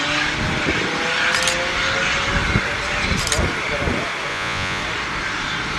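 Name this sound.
jet engine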